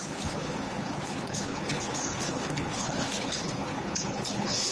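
Close-up eating sounds: a fried snack broken apart by hand and chewed, with many small scattered crackles and mouth clicks and a louder one near the end.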